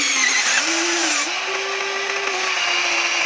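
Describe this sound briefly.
Small electric motors of a remote-control toy excavator whining as it works its boom, arm and bucket, the pitch shifting up and down with each movement.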